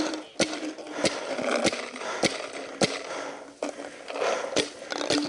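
Paintball marker firing a steady string of single shots, about nine sharp pops spaced roughly half a second to a second apart, laying down fire to deter an opponent in the grass ahead.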